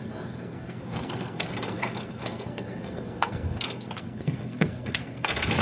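Handling noise from a phone being carried and moved around: rubbing and scraping against its microphone, with scattered sharp clicks and a louder rustle near the end.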